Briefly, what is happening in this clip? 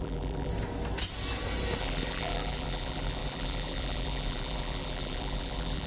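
LIRR M7 railcar toilet flushing.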